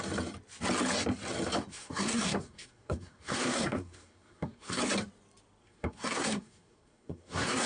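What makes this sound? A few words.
hand plane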